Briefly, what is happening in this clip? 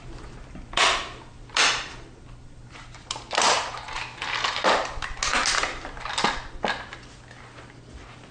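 Ruger 10/22 rifle being reloaded: a series of sharp metallic clacks, clicks and rattles as the magazine is handled and seated and the action is worked.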